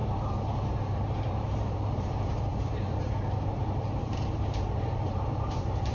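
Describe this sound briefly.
Alexander Dennis Enviro500 MMC double-decker bus cruising at a steady highway speed, heard inside the cabin: a constant heavy low engine and road rumble with a steady drone and occasional faint rattles.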